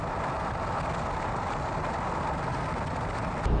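Steady road noise of a car driving at highway speed.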